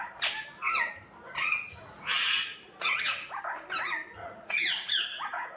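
Rose-ringed parakeet (Indian ringneck) giving a rapid series of short, loud squawks, one of them harsher and noisier about two seconds in.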